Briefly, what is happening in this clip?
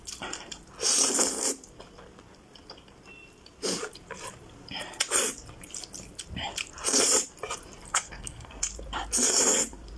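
Close-up eating sounds of a person slurping spicy saucy instant noodles: wet mouth clicks and smacks of chewing throughout.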